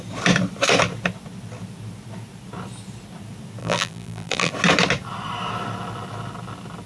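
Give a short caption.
Sharp plastic clicks and knocks, some single and some in quick clusters, as a 1/20 scale DeLorean model is handled and set against its magnetic levitation base, which will not make it float. A low steady hum runs underneath.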